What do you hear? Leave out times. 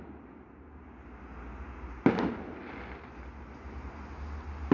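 Aerial firework shells bursting.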